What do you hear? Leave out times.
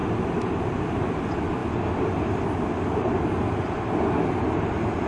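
Steady low rumble of a large waterfall heard from far off: the Río Santiago falling about 90 metres from the Santa Rosa dam spillway.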